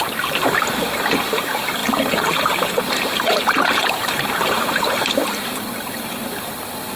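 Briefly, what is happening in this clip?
Canoe paddle strokes in calm marsh water.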